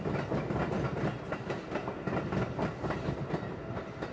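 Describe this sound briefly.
Seibu electric commuter trains passing over a level crossing one after the other, the wheels clacking rapidly over the rail joints.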